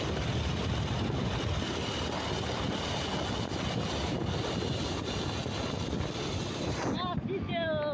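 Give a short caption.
Wind noise on the microphone of a moving motorcycle, with the bike's engine and road noise underneath, holding steady.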